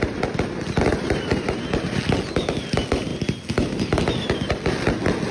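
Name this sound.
fireworks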